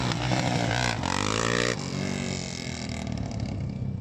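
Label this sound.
motorcycle engine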